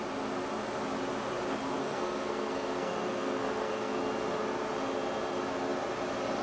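Steady mechanical hum of a powered-up 1984 Niigata HN50A CNC horizontal machining center standing idle, its axes not yet moving. A low tone pulses on and off about every two-thirds of a second beneath the hum.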